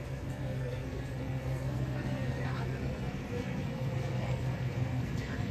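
Coach bus engine running with a steady low drone as the bus moves slowly past, with people's voices in the background.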